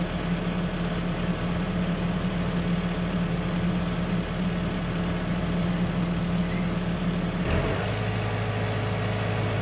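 Tractor engine running steadily. About eight seconds in, its note drops abruptly to a lower, steady pitch.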